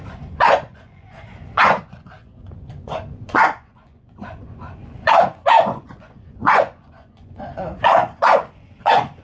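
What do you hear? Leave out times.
Boston terrier barking at a remote-control toy car.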